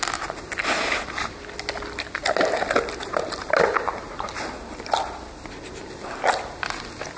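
A dog's mouth sounds as it chews and licks: a few short, sharp smacks spaced a second or so apart.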